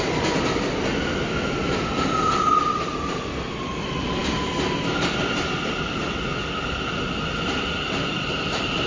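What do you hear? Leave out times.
An R179 subway train rumbles in, growing louder as it draws alongside.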